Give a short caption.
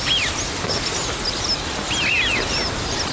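Small birds chirping in short, scattered calls over a faint, steady outdoor hiss.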